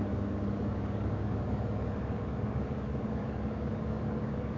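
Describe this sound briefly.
Mercedes-Benz Intouro bus's Euro 4 diesel engine running under way, its pitch rising and falling as the bus accelerates and changes gear, with two brief dips in level.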